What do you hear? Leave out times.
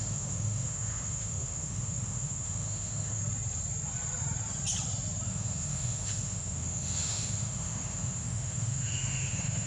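Outdoor forest ambience: a continuous high-pitched insect drone over a steady low rumble, with a few faint clicks and snaps.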